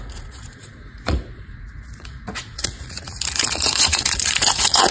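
A 2024 Bowman Baseball card pack's wrapper being torn open by hand, crinkling and tearing from about three seconds in. A single light tap comes about a second in.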